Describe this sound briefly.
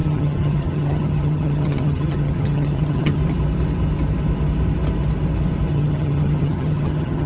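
A semi truck's diesel engine idling steadily, heard inside the cab.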